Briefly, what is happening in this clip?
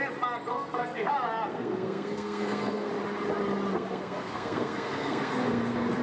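Engines of off-road 4x4 vehicles revving hard as they drive through mud, their pitch rising, falling and sometimes held high. Spectators' voices and shouts run over them.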